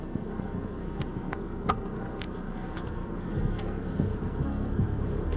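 Delivery van's engine running steadily, heard from inside the cab, with a few light clicks.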